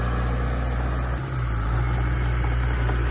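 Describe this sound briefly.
Heavy diesel engine of earthmoving machinery running steadily with a deep drone.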